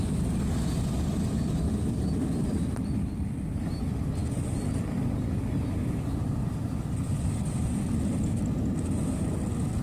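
Steady low rumble of a twin-engine jet airliner's engines at full climb power as it climbs away after take-off. A single faint click about two and a half seconds in.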